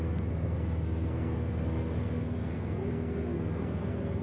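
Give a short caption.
Single-engine light aircraft's piston engine and propeller droning steadily in cruise, heard from inside the cockpit.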